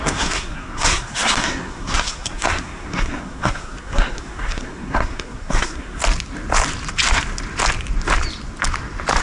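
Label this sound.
footsteps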